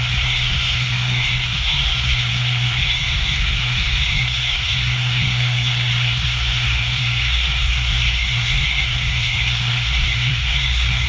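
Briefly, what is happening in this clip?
Single-engine light aircraft's piston engine and propeller running steadily in flight: a constant low drone with a steady hiss over it.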